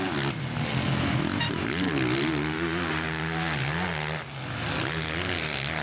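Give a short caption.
Motocross bikes racing on a sand track, engines revving hard and easing off again and again as riders go through corners and over jumps, the pitch rising and falling throughout.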